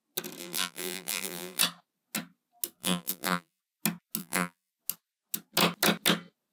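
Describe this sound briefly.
Small magnetic balls clicking and snapping together in quick clusters of sharp clicks as they are handled and pressed into place, with softer rustling and rattling between the clusters.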